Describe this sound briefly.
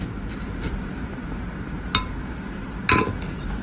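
Ceramic plates and a metal teaspoon clinking as they are handled and set down.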